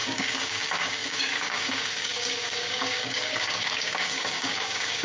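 Hot oil sizzling with many small pops as curry leaves, green chillies, dried red chillies and peanuts fry in a stainless steel kadai for a tempering, while a steel spoon stirs them around the pan.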